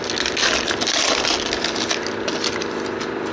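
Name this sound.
foil wrapper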